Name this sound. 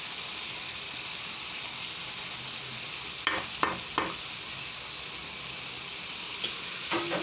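frying food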